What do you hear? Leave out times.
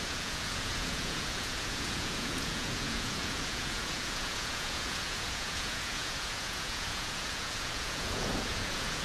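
Steady heavy rain hissing.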